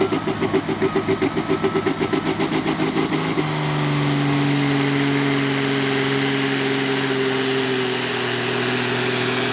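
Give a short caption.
Turbodiesel International Harvester engine of the IHC 1046 pulling tractor 'Red Obsession', under heavy load pulling a sled. It gives a fast, pulsing rumble.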